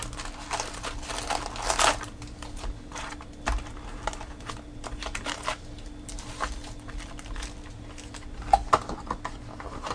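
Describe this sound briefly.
Foil wrappers of baseball card packs crinkling and rustling as the packs are handled and torn open by hand. The noise comes in irregular bursts.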